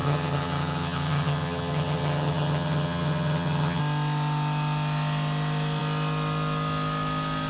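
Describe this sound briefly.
Renault Twingo Cup race car's engine heard from inside the cockpit, running at steady high revs at speed.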